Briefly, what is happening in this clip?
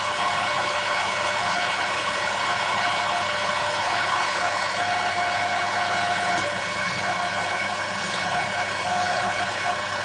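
1988 Goblin Solo 302A cylinder vacuum cleaner running steadily with a steady whine while its floor nozzle is worked back and forth over carpet.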